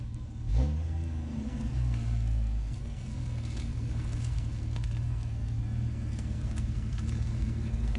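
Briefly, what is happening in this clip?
1997 Jeep Wrangler TJ's engine running and revving under load as it drives through a shallow creek.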